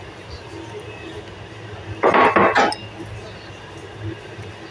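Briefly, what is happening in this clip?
Kitchenware clattering against dishes.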